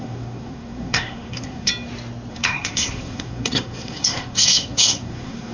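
Kitchenware clinking and knocking off to the side of the stove: a string of sharp metallic clinks with short ringing, several knocks and a brief scrape, over a low steady hum.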